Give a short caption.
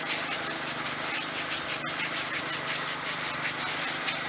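Continuous spraying hiss over a steady motor hum.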